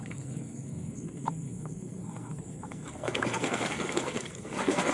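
Muddy water splashing and sloshing as a toy monster truck is swished through it by hand, with only faint small clicks before the splashing starts about three seconds in.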